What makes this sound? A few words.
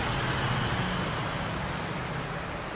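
car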